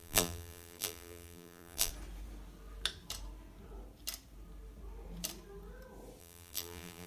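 Caulking gun clicking as construction adhesive is squeezed out onto wall studs: about eight sharp clicks, roughly one a second.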